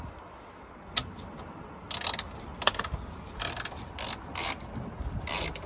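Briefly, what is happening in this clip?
Hand ratchet clicking in runs of quick strokes as it turns the wing-mirror mounting bolt inside a car door, with a few dull knocks from handling the tool against the door.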